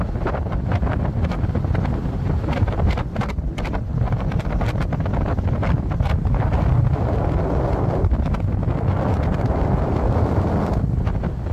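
Wind rushing over the microphone of an electric motorcycle riding at speed, a steady rush with frequent crackling gusts.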